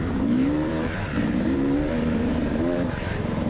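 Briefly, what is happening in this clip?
Off-road dirt bike engine on the rider's own bike, revving up and down again and again as the throttle is worked over rough trail and up a dirt climb.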